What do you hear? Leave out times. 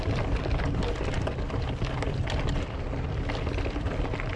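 Mountain bike rolling fast down a dirt singletrack: the tyres rumble over the dirt, with many sharp clicks and rattles from the bike over bumps, and wind buffets the microphone.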